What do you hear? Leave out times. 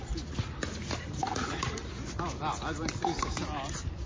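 Pickleball paddles hitting a plastic pickleball in doubles rallies. There are dozens of sharp pops, each with a brief ring, at irregular intervals.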